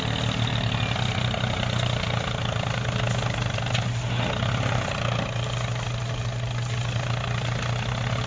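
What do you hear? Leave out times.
A miniature tractor's engine sound running steadily as it pulls a seed drill.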